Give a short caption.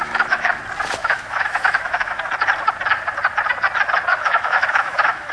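A dense spring chorus of many frogs calling together, with rapid overlapping calls that run on without a break.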